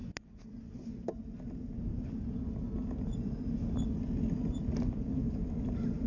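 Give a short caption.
Wind on the microphone and rumble of riding along a paved street, with a steady low hum through most of the stretch and a few sharp clicks and rattles.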